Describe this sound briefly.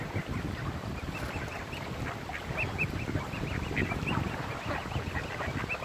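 Waterfowl calling at close range, from mute swans with their cygnets and mallard ducks.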